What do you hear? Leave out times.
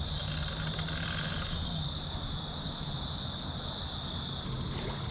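A steady, high-pitched chorus of insects trilling without a break, over a low steady hum.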